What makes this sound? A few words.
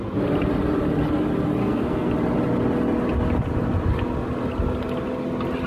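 engine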